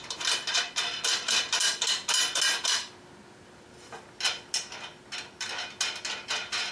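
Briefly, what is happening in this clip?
Steel bolts, nuts and washers clinking and rattling against the aluminium rails of a chainsaw mill frame as it is put together by hand.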